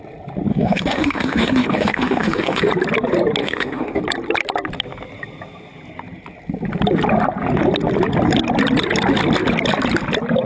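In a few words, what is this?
scuba bubbles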